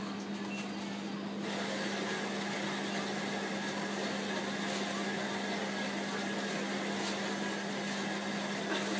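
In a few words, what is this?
coffee machine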